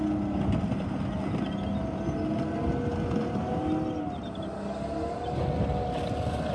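A large vehicle engine running steadily, its pitch drifting slowly up and down as the revs change.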